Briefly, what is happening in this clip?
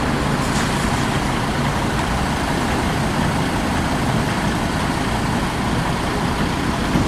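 Flatbed tow truck winching a car up its ramps onto the bed.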